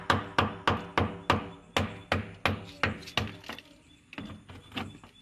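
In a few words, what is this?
knocking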